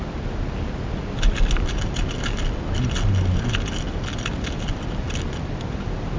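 Rapid, irregular metallic clicking and jingling of fishing tackle, starting a little over a second in and lasting about four seconds, over a steady hiss of wind and water.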